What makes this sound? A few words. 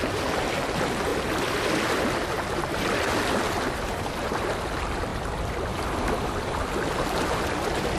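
water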